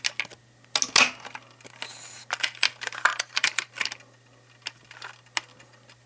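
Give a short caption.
Clicks and small mechanical noises of a vintage film camera being handled while film is loaded into its open back.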